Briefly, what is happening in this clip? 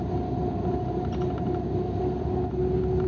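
Cabin noise of a LiAZ 529265 city bus under way: engine and tyre rumble under a steady whine. The whine's pitch rises a little, holds.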